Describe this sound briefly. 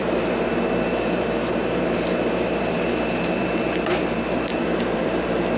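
Steady machine hum with many low tones and a faint high whine over it.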